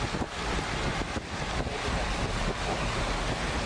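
Floodwater rushing along a street, a loud steady wash of noise, with heavy wind buffeting the microphone.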